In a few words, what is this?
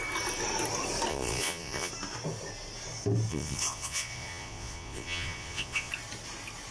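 water pouring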